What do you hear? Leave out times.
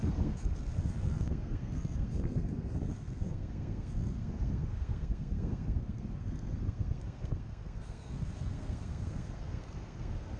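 Strong wind buffeting the camera microphone in a steady low rumble, over the rush of a fast-flowing river.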